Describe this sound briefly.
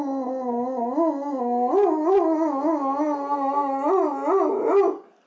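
Basset hound howling: three long, wavering howls, each starting on a loud high note and sliding down to a lower pitch.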